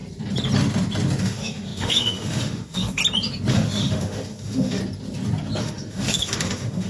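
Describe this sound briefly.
Harlequin Portuguese canaries at the nest: short, high chirps and cheeps come again and again over close, continuous rustling and knocking from wingbeats and nest material near the microphone.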